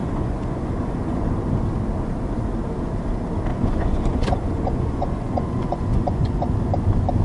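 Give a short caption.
Car driving through city traffic heard from inside the cabin: a steady engine and road rumble.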